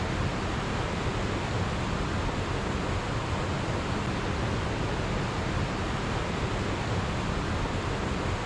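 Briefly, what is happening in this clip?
Small waterfalls and a mountain stream rushing over rocks: a steady, even rush of water that does not change.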